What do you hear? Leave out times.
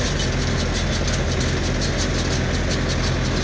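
Tractor engine running steadily at a constant speed, heard from the driver's seat, while it drives a SIPMA PS 1312 round baler baling hay.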